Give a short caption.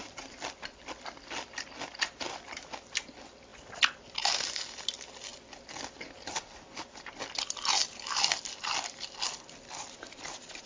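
Crisp crunching and chewing of battered deep-fried shrimp, a steady run of small crackles with a few louder bites.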